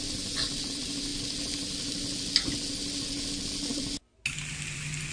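Shrimp spaghetti sizzling in an oiled stainless steel pan as it is tossed with tongs, with a couple of faint clicks of the tongs. The sound cuts out for a moment about three and a half seconds in, then the sizzle carries on over a low steady hum.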